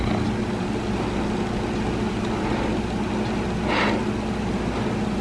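Domestic cat purring steadily while being stroked, a low continuous rumble. A brief rustling noise comes about three and a half seconds in.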